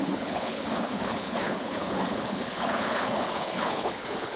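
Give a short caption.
High-pressure car wash wand spraying a jet of water over a car body, a continuous hiss and splatter of water on the paint and the wet floor that rises and falls a little as the jet is swept around.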